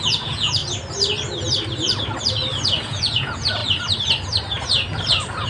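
A brood of chicks peeping without pause: quick falling chirps, several a second, with faint clucking from a hen beneath them.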